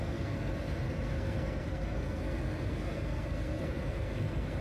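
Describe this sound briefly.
Steady low engine rumble with a constant hum, unchanging throughout.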